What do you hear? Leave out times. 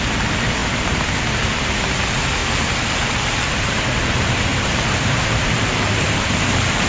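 Steady rain falling on wet pavement and foliage, mixed with the hiss of traffic on a wet road.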